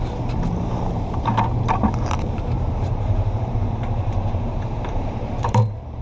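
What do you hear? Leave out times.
Steady low rumble of downtown street traffic, broken by several sharp clicks and knocks.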